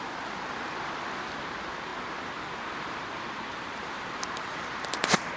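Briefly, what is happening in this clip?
Steady hiss of light drizzle falling outdoors.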